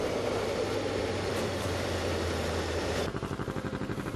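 Motorcycle engine running steadily while riding, with wind rush over the helmet camera. About three seconds in it changes abruptly to a motorcycle engine idling with a quick, even pulsing beat.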